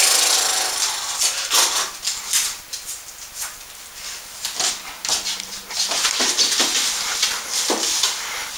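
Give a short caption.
Scattered scuffs, rubs and light knocks of people moving about on a wooden floor.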